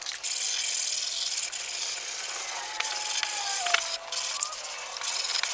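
Hand block sanding of cured body filler with 80-grit sandpaper on a short rigid sanding block: a steady scratchy rubbing hiss of paper over the filler.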